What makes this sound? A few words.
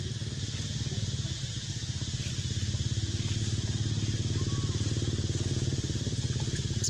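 engine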